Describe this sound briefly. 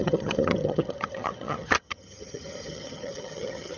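Scuba regulator breathing underwater.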